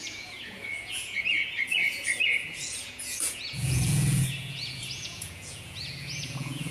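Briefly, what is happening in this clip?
Small birds chirping and twittering in short gliding calls.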